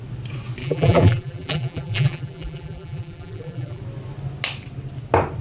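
Hands handling the wires of a Cat6 network cable and an RJ45 crimping tool: scattered small clicks and rustles, with three sharper snaps near the end as the crimping tool is picked up. A low steady hum runs underneath.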